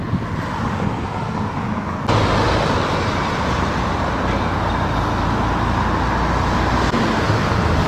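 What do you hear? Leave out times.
Motor traffic noise with a heavy engine running.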